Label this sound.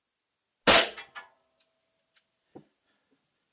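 revolver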